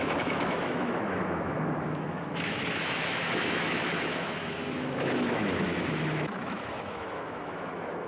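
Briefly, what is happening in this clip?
Anti-aircraft guns firing in rapid, sustained volleys with heavy bursts, over the drone of aircraft engines, as warships come under air attack.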